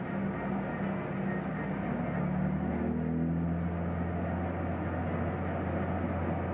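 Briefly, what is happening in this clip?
Heavy engine on a dredge barge running with a steady low hum.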